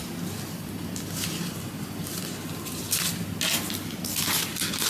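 Australian polymer banknotes being flicked and shuffled between the fingers as cash is counted by hand: short, crisp rustles, a few at first and more often in the second half, over a faint steady room hum.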